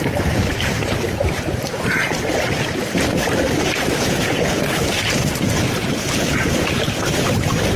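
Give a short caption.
Water rushing and splashing irregularly against an inflatable rubber boat drifting in a river current, with wind buffeting the microphone.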